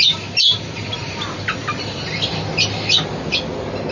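Cucak kombo songbird calling in its cage: two loud, sharp chirps in the first second, then a run of shorter, weaker chirps spaced a few tenths of a second apart.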